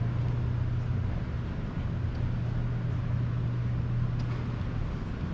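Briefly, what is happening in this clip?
Floor-standing air-conditioning units running: a steady low hum over a constant even rush of air.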